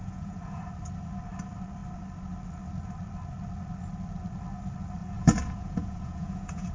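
Steady low rumble throughout, with a sharp knock a little past halfway and a softer one half a second later, as a northern cardinal pecks at sunflower seeds on the feeder right at the microphone.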